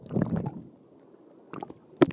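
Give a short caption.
Muffled water sounds picked up by a phone in a waterproof case held under water: irregular gurgling and sloshing in uneven surges.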